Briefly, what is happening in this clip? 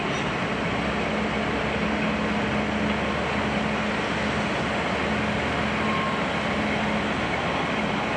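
A train running on the rails: a steady, loud rolling rumble and rush with a faint low hum.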